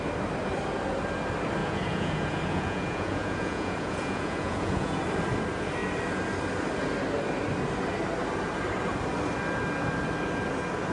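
Jinan Quick UB-481 CNC router running: a steady rushing whir with a few faint high, steady whines.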